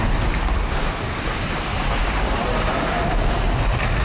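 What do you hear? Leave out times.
Ice-skate blades scraping and carving across the ice during hockey play, under a steady rumble of wind on the microphone, with a few sharp clacks.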